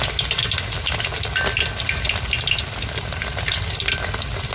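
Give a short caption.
A chicken drumstick deep-frying in hot oil in a wok, sizzling with a steady hiss and many sharp crackles and pops.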